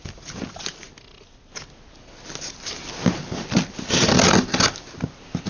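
Scissors cutting and scraping along the packing tape of a cardboard box: scattered short clicks and scrapes, with two louder rough noises in the second half.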